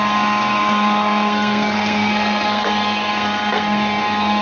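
A steady machine hum, with a few light knocks of a wooden spatula stirring vegetables in a wok.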